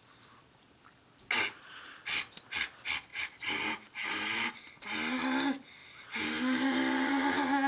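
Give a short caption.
Small dog growling and snarling in bouts.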